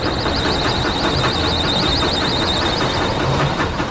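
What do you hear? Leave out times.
An old sedan's slipping fan belt squealing loudly in a rapid, even pulse over the engine's low running, so the car sounds like a steam train.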